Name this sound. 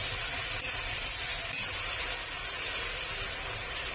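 frying food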